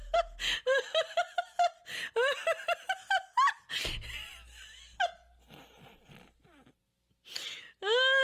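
A woman laughing hard: a fast run of short, high-pitched laughs for about four seconds, then breathless gasps that fade almost to nothing, and a high laugh rising again near the end.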